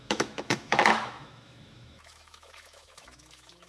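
A few quick clicks from a Cuisinart coffee maker being handled, then a short rush of water about a second in that fades within half a second.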